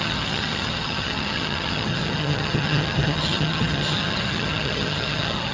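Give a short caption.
Steady background hum.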